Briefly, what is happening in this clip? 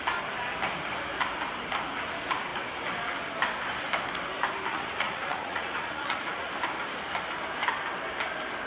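Nokota horses walking on a bare concrete floor.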